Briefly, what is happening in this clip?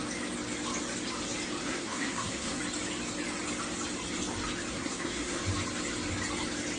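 Aquarium filter running: a steady trickle of water with a low hum from its pump.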